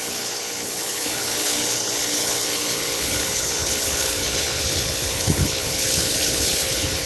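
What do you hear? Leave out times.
Pressure washer jet spraying against a boat hull: a steady hiss of water with a constant hum underneath.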